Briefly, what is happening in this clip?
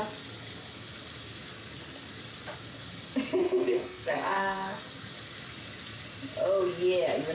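Electric blender running as it blends a protein shake.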